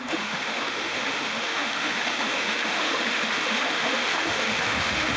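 Steady rush of a mountain stream's running water.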